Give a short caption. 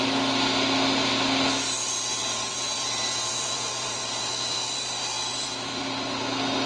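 A table saw is switched on and runs with a steady whine while its blade cuts through plywood, and it sounds heavier while the blade is in the wood.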